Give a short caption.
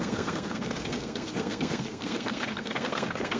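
Steel hardtail mountain bike rolling over rock and gravel.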